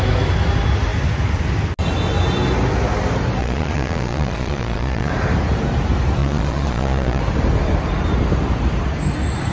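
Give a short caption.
Cars and sports cars driving on a city road, with steady engine and traffic noise. Car horns sound several times.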